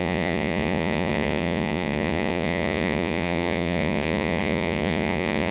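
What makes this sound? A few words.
background noise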